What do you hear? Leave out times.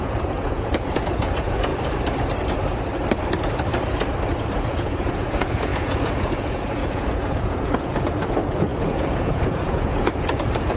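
Two 12¼ inch gauge miniature steam locomotives hauling a passenger train: a steady running rumble with a dense patter of clicks and clatter from wheels and rails.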